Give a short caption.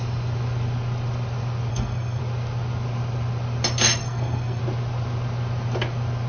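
A few light clinks of metal kitchen utensils against cookware.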